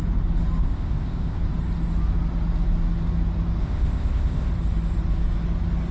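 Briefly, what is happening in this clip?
Steady low road and engine rumble inside a car cruising at highway speed, with a constant droning hum.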